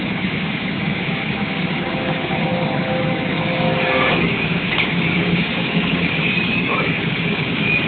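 Steady low hum and hiss of weight-room background noise, with a faint drawn-out voice from about two and a half to four and a half seconds in and a couple of faint clicks after it.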